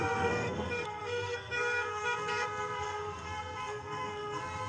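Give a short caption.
Several car horns honking on and off in long held blasts at different pitches, overlapping one another, over road noise.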